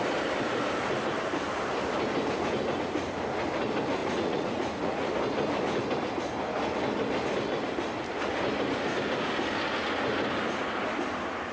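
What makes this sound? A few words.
steam train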